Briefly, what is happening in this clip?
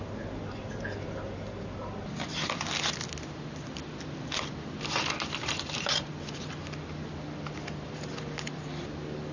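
Small plastic parts and packaging handled by hand: scattered clicks and short crinkling rustles in several clusters, over a faint steady low hum.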